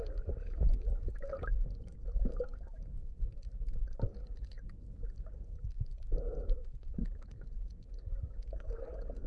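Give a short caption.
Underwater sound picked up by a chest-mounted camera in its waterproof housing while snorkeling: a constant low rumble of moving water with repeated muffled swells of gurgling and sloshing, and scattered small clicks.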